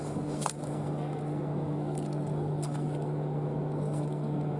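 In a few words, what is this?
engine hum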